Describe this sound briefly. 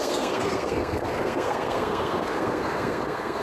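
Wind rushing over the microphone of a handlebar-mounted camera on a moving e-bike, mixed with road noise: a steady, uneven rushing with no breaks.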